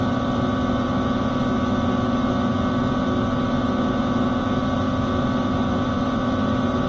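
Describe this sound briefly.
A faint, steady hum made of several constant tones, with no change and no other events.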